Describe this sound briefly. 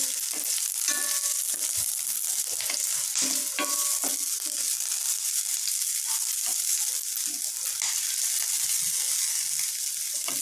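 Garlic cloves, skins on, and sliced red onion sizzling in a little oil in a stainless steel pan, with a steady frying hiss. A wooden spatula stirring them scrapes and taps against the pan bottom again and again.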